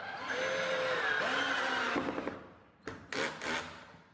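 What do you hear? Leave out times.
Cordless drill driving screws down into a solid hickory mantle.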